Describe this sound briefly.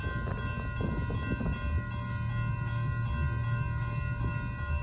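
Railroad crossing warning bell ringing steadily while the gates are down, over a low rumble from an approaching train.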